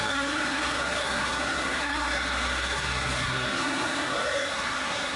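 Hoover Turbomaster upright vacuum cleaner motor whining as it comes up to speed just after being switched on, then running steadily. The brush roll is turning and the cleaner is pushed over carpet.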